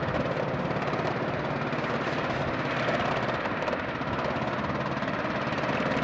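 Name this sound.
helicopter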